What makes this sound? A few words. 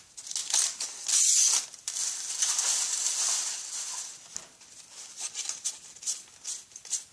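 card pack wrapper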